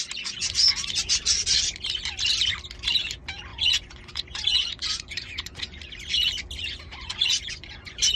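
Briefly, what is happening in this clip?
Budgerigars chirping and chattering in quick, dense runs of high twittering calls.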